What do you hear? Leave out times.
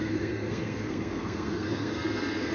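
Double-stack intermodal freight train's container-laden well cars rolling past close by: a steady, loud rumble of steel wheels on the rails.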